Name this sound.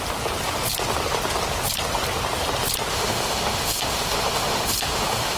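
clock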